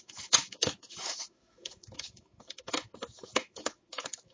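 Plastic screen bezel and panel of a Lenovo IdeaPad S145 laptop lid being handled and pressed into place by hand: a run of irregular small clicks, taps and scrapes with a little rustle.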